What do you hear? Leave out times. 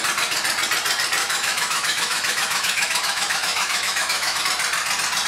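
1998 Suzuki Intruder 1500 LC's V-twin engine, fitted with aftermarket exhaust pipes: a few clicks.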